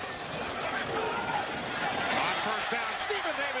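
Indistinct voices over a steady background of stadium crowd noise, as heard on a TV football broadcast.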